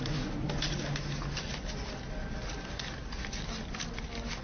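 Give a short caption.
A stack of $100 banknotes being counted through by hand: irregular crisp flicks and rustles of paper bills.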